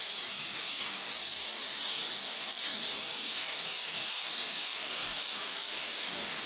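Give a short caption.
Steady hiss of a pressurized spray from a thin hose nozzle worked into the spark plug holes of a petrol engine during carbon cleaning.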